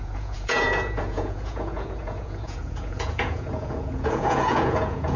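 Aluminium stockpot set down on a gas stove's metal grate: one sharp clank about half a second in that rings briefly. A softer, longer clatter of pot handling follows about four and a half seconds in.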